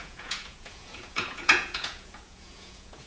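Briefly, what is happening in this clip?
Scattered light clicks and scrapes of a screwdriver probing at an old rear axle seal inside the axle housing.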